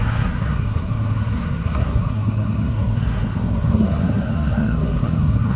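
A motorcycle's three-cylinder engine, a 2015 Triumph Tiger 800, idling steadily while the bike stands still, heard from the rider's helmet camera.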